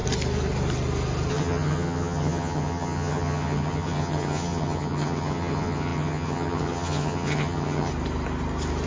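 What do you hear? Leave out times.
Wild honeybee colony buzzing steadily around its combs as they are lifted out of a rock crevice, with a few faint clicks of the comb being handled.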